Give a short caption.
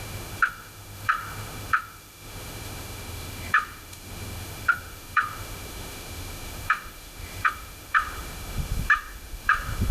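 Hand-held turkey call worked in strings of short, sharp turkey calls.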